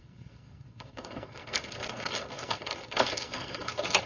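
Hard plastic action figure being handled, its joints and parts giving a quick, uneven run of small clicks and creaks as the limbs are moved. The clicking starts about a second in and is busiest near the end.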